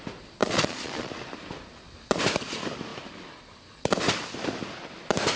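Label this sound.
firework cake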